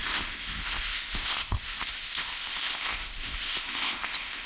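Dry grain stalks crackling and rustling as they are reaped by hand with sickles and gathered, with irregular crisp snaps.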